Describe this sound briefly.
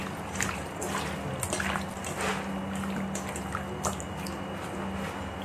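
Wet squelching of raw pork belly chunks being squeezed and mixed by hand with soy sauce and seasonings in a stainless steel bowl: irregular small squishes and clicks, over a faint steady low hum.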